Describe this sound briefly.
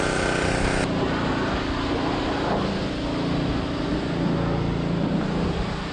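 Engine running steadily.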